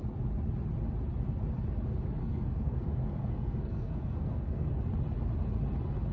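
Steady low rumble of road noise inside a moving car's cabin.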